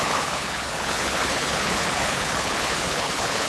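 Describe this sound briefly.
Steady rush of a flowing mountain river, an even wash of water noise with no change.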